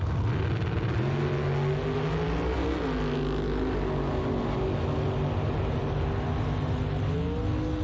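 Drag racing pickup and sedan running side by side at full throttle down the strip, engine pitch climbing, stepping down at a gear change about two and a half seconds in, then climbing again near the end.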